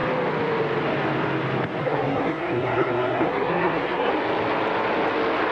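A pack of stock cars racing past at full throttle, several engines running together in a steady drone, their pitch drifting slowly lower. It sounds dull, as from an old videotape recording.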